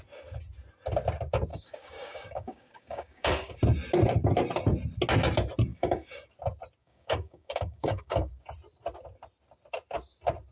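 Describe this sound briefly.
Pliers working a spring hose clip on the fuel pump's hose: scattered metallic clicks, scrapes and knocks.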